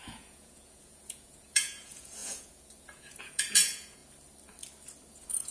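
Sharp clinks of cutlery against a ceramic dinner plate, two louder ones about one and a half and three and a half seconds in, with a few quieter clicks between.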